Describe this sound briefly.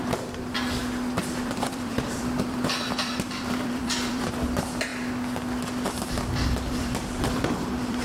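Boxing gloves landing in quick, irregular thuds and slaps on gloves, headgear and body during sparring, over a steady low hum.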